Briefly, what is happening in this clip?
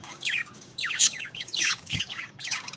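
A flock of budgerigars chattering.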